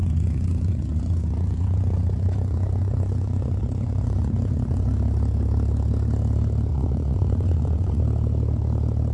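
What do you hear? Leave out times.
A small engine idling steadily.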